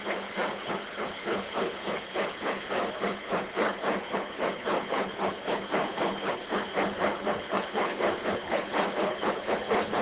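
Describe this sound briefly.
Narrow-gauge steam locomotive hauling a train of coaches, its exhaust chuffing in even beats over a steady hiss of steam.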